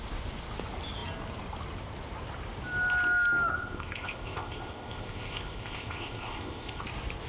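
Small birds chirping in short, high calls, with one louder held call about halfway through. A few light knocks as stuffed quinces are set down in a cast-iron pan.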